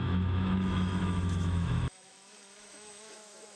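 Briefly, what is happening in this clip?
DJI Phantom quadcopter's motors and propellers, heard through the camera mounted on it: a loud steady hum.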